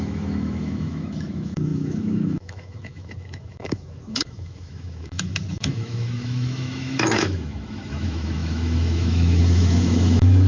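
A power tool's electric motor runs with a steady hum and cuts off about two and a half seconds in. A few sharp metal clicks and taps follow while a twisted steel rod is worked into a rusty shaft bore of the sewing machine. The motor then starts again and runs louder toward the end.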